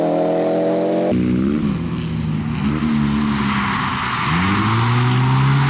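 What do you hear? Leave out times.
Rally cars driven hard one after another: engines revving up and falling back through the corners with gear changes, the sound jumping abruptly from one car to the next, with tyres squealing at times.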